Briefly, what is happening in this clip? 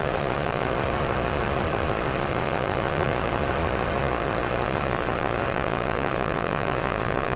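A heavy engine idling steadily, with a low throb that swells and fades over and over.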